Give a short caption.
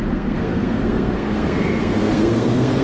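Soviet-built 81-717-type metro train pulling out of the station. Its traction motors whine and climb steadily in pitch as it accelerates, over the rumble and clatter of its wheels on the rails.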